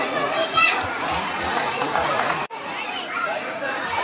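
A babble of many children's voices talking and calling out at once, with no single clear speaker. The sound breaks off abruptly for an instant a little past halfway, then the babble carries on.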